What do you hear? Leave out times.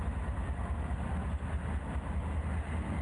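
A string of diesel-electric freight locomotives passing one after another, engines running steadily under load with the train noise continuous throughout.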